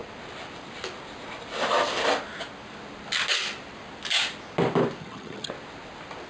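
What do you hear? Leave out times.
Black gaffer tape being pulled and torn off in strips and pressed onto the corners of a cardboard box, a series of short ripping and rustling noises of uneven length.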